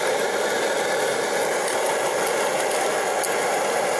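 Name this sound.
camp stove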